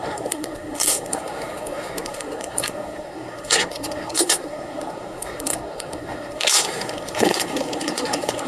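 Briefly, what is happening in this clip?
Small metal and plastic parts clicking and tapping irregularly as they are handled and fitted together by hand: a miniature metal brake caliper and disc rotor with 3D-printed plastic mounts. A faint steady hum sits beneath the clicks.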